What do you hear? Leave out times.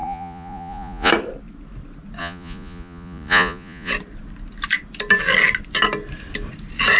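Metal dishes and utensils clinking and knocking together: a string of irregular sharp strikes, some ringing briefly.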